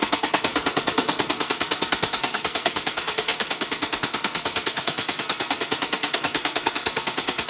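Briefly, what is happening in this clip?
Belt-fed light machine gun firing one long, unbroken fully automatic burst of rapid, evenly spaced shots.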